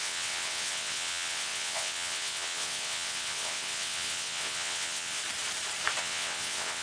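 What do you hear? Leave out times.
Pieces of beef sizzling steadily in oil in a nonstick frying pan, with a few light taps and scrapes of a spatula as they are stirred and browned.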